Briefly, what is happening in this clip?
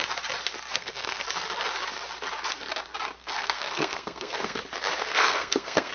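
Inflated latex twisting balloon being handled and twisted by hand, its skin rubbing and squeaking against the fingers as bubbles are twisted in.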